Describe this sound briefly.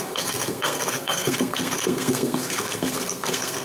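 Stone pestle crushing and grinding chillies, shallots, garlic and spices against a flat stone mortar (Indonesian cobek and ulekan): a steady scraping with frequent small knocks of stone on stone.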